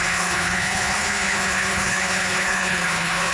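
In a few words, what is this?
chainsaw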